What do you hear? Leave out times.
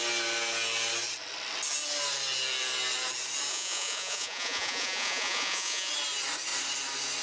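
Angle grinder cutting through steel sheet, its pitch wavering as the disc bites, broken by a few abrupt cuts.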